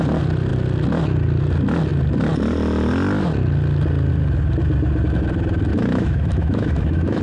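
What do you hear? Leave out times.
Yamaha Raptor 700R sport quad's single-cylinder four-stroke engine running under way on a trail. Its pitch rises and falls again and again as the throttle is opened and eased off.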